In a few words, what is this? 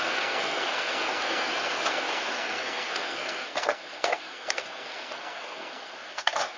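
pliers and wire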